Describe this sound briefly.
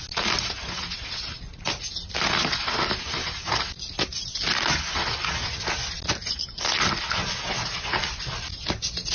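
Pink reformed gym chalk blocks crunching and crumbling as fingers crush them and squeeze the loose powder.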